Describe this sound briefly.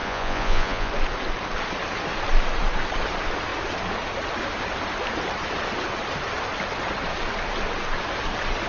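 Steady rush of a shallow river flowing over rocks and riffles.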